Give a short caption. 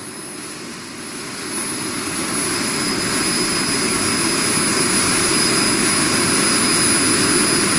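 Small jet turbine engine on a jet-powered buggy running with a high whine.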